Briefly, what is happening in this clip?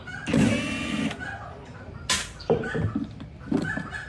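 Cordless impact driver running in two short bursts while backing screws out of a speaker cabinet's terminal plate. Light clicks and knocks follow as the plate and its wires are handled.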